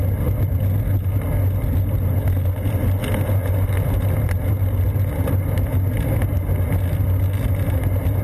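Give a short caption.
Riding noise from a bicycle on a paved path: a loud, steady low rumble of wind and road vibration picked up by a seat-post-mounted GoPro Hero 2 camera in its housing.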